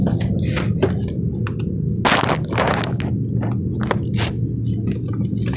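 Crunching and rustling as someone climbs into a truck cab, boots crackling on the paper floor mat, with a few sharp knocks; the loudest comes about two and a half seconds in. A steady low hum runs underneath.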